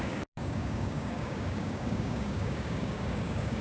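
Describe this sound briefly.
The Falls of Moness waterfall rushing as a steady, even roar of falling water.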